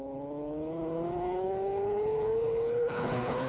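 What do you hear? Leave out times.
Racing motorcycle engine accelerating, its pitch climbing steadily as it fades in and grows louder.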